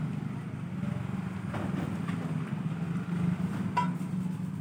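Small engine running steadily with a low hum, growing a little louder towards the end. A sharp metallic clink sounds about four seconds in.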